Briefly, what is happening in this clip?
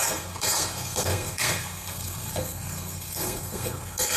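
A steel spoon stirring and scraping thick tomato paste around a steel kadai, mixing in spice powders, in repeated irregular strokes with the odd sharp clink of metal on metal.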